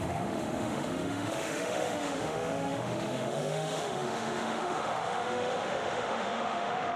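Two drag cars, a Fox-body Mustang and a Chevy S10 pickup, launching off the line and accelerating hard down the strip. About one and a half seconds in, the engine pitch climbs and drops back several times as they shift gears, then settles into a steadier, more distant drone as they pull away.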